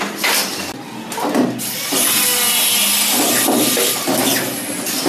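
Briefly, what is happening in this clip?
Cordless drill/screwdriver whirring as it drives screws into gypsum board on a metal ceiling frame, with several sharp knocks from the boards being handled and pressed into place.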